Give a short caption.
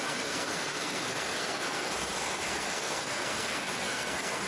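Rushing water of a rocky stream running over rapids, a steady wash of noise.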